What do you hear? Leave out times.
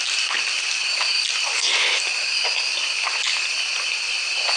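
A bare hand mixing rice with gravy and pulling at a braised pork trotter on a plate: soft wet squishing with small clicks and taps. A steady high hiss runs behind.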